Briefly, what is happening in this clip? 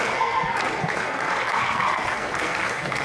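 Applause: many hands clapping at once in a gymnasium.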